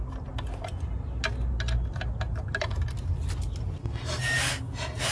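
Hand ratchet clicking irregularly as the bolts of a plastic engine cover are loosened. Near the end come a few short rubbing scrapes.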